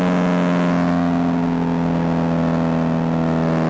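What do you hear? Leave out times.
Aerobatic biplane's piston engine and propeller running loud and steady through an aerobatic sequence.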